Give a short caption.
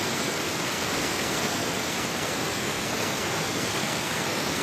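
Waterfall: river water cascading down a steep rock slab into a pool, a loud, steady rushing of white water.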